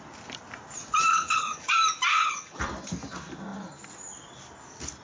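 Month-old German Shepherd puppies play-fighting. One gives about four short, high yelps in quick succession about half a second in, followed by rougher scuffling sounds and some clicks.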